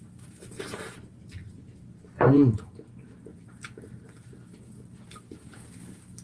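Close-up eating sounds: soft chewing and small clicks of chopsticks and food handling, over a faint low hum. About two and a half seconds in comes one short, loud vocal grunt from the eater.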